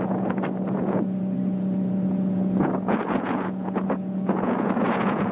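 Motorboat engine running at a steady, even pitch, with wind buffeting the microphone. The wind falls away from about a second in to nearly four and a half seconds in, and there the engine's hum comes through plainly before the wind rushes back.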